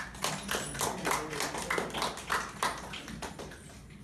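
A small audience clapping: a thin, uneven patter of individual hand claps that starts just after the violin stops and dies away near the end.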